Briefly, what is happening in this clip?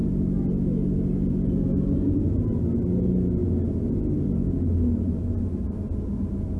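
A bus engine and drivetrain heard from inside the passenger saloon while the bus drives, the engine note rising and falling several times as it speeds up and slows, over a steady whine.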